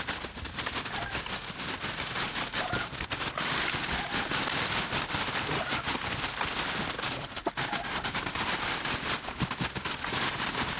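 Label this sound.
knocking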